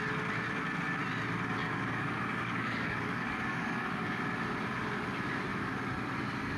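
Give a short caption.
New Holland T7.245 tractor's six-cylinder diesel engine running steadily under load while pulling a Lemken reversible plough through the soil, slowly fading as the tractor moves away.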